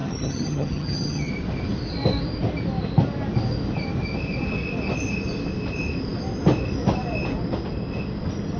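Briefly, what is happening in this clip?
Passenger train coach running, heard from its open doorway: a steady rumble of wheels on rail.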